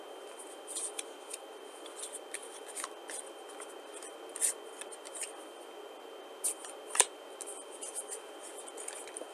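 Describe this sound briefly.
Playing cards being handled: scattered soft clicks, snaps and rustles as UNO cards are sorted in the hand and laid down on the piles.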